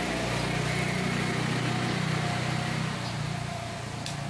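A motor vehicle's engine running as a low, steady hum that grows louder about half a second in and fades off again, with a sharp click near the end.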